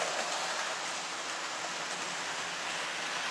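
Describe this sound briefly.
Model trains running along the track, a steady rushing rattle of wheels on rail that swells and fades as trains pass close.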